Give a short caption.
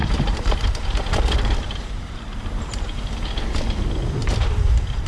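Mountain bike descending a dirt trail, heard from a camera mounted on the rider or bike: wind buffeting the microphone as a heavy low rumble, tyres running over packed dirt, and the bike rattling with frequent sharp knocks over bumps.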